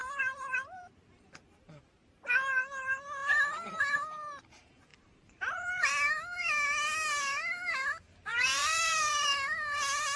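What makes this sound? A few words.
cat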